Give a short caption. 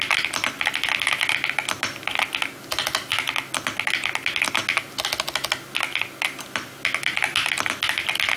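Fast typing on an INFIVERSE INFI75 mechanical keyboard.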